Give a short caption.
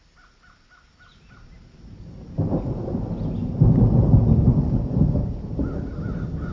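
Birds calling repeatedly.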